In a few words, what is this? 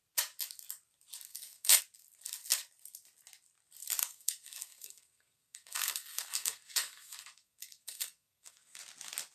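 wrapping paper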